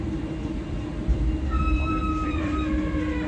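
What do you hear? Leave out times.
Interior of a Siemens-Düwag NGT6DD low-floor tram in motion: a steady whine from the drive and a continuous rumble of the wheels on the rails.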